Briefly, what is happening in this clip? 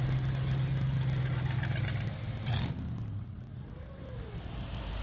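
Cars driving slowly past one at a time with their engines running.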